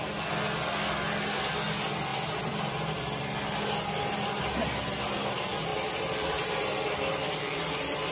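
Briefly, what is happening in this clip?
Electric sheep-shearing handpiece running steadily as it cuts through a sheep's fleece, a continuous buzzing whir.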